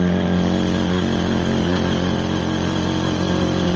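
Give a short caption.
Ching Yee CY80 power tiller's small engine running steadily while its rotary tilling blades churn loose red clay.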